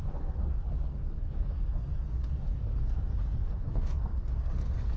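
Van cabin noise while driving slowly on a gravel road: a steady low rumble of engine and tyres, with a few faint pops from the gravel.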